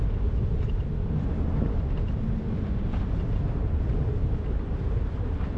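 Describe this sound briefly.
Wind buffeting the microphone of a bicycle-mounted camera over a steady rumble of tyres on the road, with a few sharp knocks from bumps.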